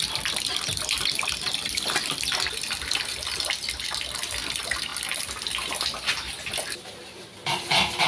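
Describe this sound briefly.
Sticky rice-flour dough being kneaded by hand in a steel bowl: faint wet squishing with small clicks.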